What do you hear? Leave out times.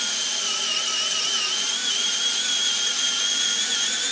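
A 20-volt cordless drill runs continuously, cranking the screw of a snowmobile service lift to raise a heavy four-stroke sled.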